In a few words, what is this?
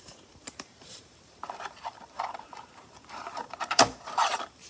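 plastic card holder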